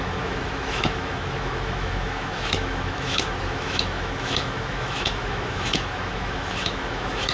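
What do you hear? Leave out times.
Magic: The Gathering cards flicked through one at a time from a booster-pack stack.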